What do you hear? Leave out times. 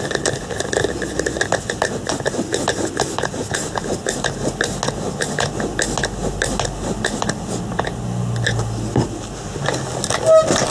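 Irregular small clicks and scrapes of parts and tools being handled.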